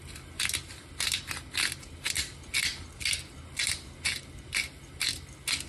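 Pepper mill grinding black pepper: about a dozen short grinding strokes, roughly two a second, starting about half a second in.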